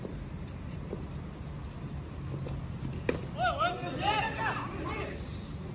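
Steady low rumble of a noisy indoor sports hall. About three seconds in comes one sharp crack of a cricket ball, followed at once by players' calls and shouts.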